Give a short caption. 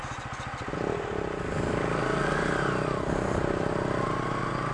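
Motorcycle engine running on a rough dirt track.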